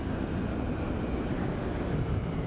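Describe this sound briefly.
2018 Aprilia RSV4 RR's V4 engine accelerating at highway speed, its pitch climbing slowly.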